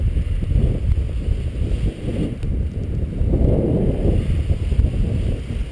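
Gusty wind buffeting the microphone: a heavy, fluctuating rumble, swelling about three and a half seconds in.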